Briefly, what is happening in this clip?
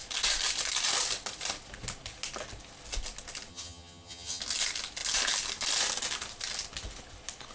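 Foil trading-card packs and cardboard box crinkling and crackling in irregular bursts as a box of 2017-18 Panini Prizm basketball cards is opened and its packs are pulled out, stacked and handled.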